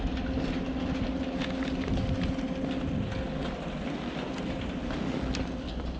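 Ski chairlift terminal machinery running: a steady low mechanical drone with a held hum, with scattered light clicks over it.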